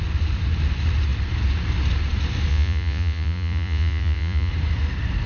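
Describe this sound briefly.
Steady low wind rumble on the bike-mounted microphone, over a 2015 Ducati Multistrada's V-twin engine running at road speed, its pitch rising and falling a little with the throttle.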